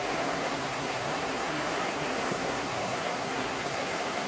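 Steady rushing hum of a Taipei Metro C381 train standing at an underground platform, its onboard equipment running, mixed with the station's ventilation noise.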